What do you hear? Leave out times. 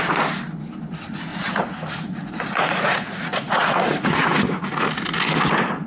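A sheet of paper rustling and crinkling in short, irregular bursts as it is handled.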